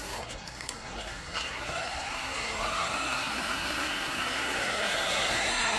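Traxxas E-Maxx RC monster truck's electric motor whining as it accelerates down the road, the whine rising in pitch from about two seconds in and then holding nearly steady, over a steady rush of tyre and road noise.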